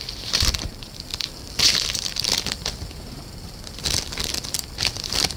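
Plastic trading-card packets being torn open and crinkled by hand: irregular rips and rustles, the sharpest tear about one and a half seconds in.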